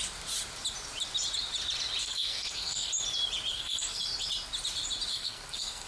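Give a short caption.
A flock of small songbirds chirping continuously, many short overlapping chirps in a dense chatter.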